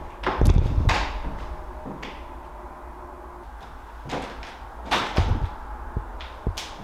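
A loud crack about half a second in, with heavy low thuds under it. Further sharp knocks and creaks follow later, like steps on an old hardwood floor.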